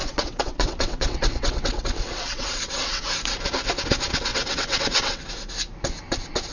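A bristle brush scrubbing oil paint into a stretched canvas, with rapid back-and-forth strokes that thin out to fewer, separate strokes over the last few seconds.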